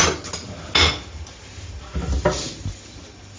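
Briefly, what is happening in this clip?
Grated kaşar cheese being scraped and brushed off a wooden cutting board into a bowl. There are a few sharp knocks of the board early on.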